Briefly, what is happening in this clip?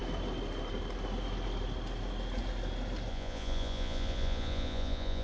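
Slow traffic on a flooded, potholed gravel road: car engines running at low speed with tyres through water and gravel, and a few short car-horn toots.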